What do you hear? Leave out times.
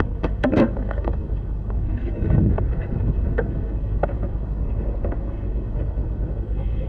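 Steady low rumble of wind on the microphone.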